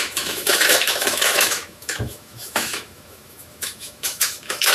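Paper wrappers being peeled off sticks of butter: crackly rustling and crinkling in two spells, with a quieter gap in the middle.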